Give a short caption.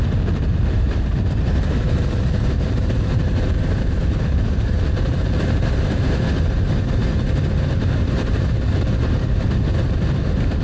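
Yamaha MT-09 motorcycle's three-cylinder engine running steadily at cruising speed, with a constant rumble of engine, road and wind noise at the helmet camera and a faint steady tone that holds one pitch through most of the stretch.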